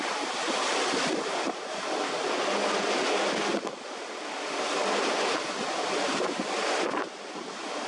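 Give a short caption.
Wind rushing over the microphone together with the wash of sea waves, a dense even roar.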